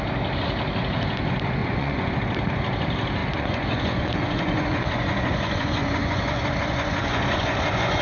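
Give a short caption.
1999 Sterling boom truck's diesel engine idling steadily. It grows gradually louder.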